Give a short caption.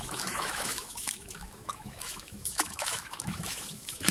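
Paddles working a small rowboat: irregular knocks against the hull and splashing water.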